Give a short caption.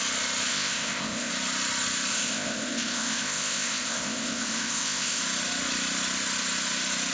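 Small gasoline engine on a wheeled job-site machine running steadily at a constant speed, an even drone that does not change.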